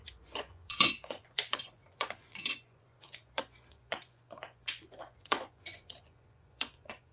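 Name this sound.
metal clamp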